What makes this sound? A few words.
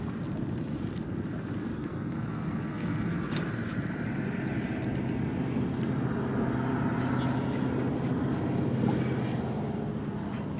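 engine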